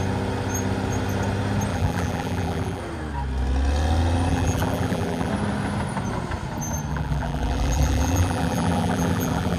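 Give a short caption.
Caterpillar D6R XL bulldozer's diesel engine running under load as it pushes brush and soil, its pitch dropping and recovering several times as the engine lugs down and picks back up.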